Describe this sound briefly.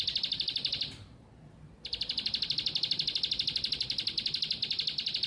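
Plain prinia (ciblek) singing a rapid, high, buzzing trill in repeated bouts separated by short pauses.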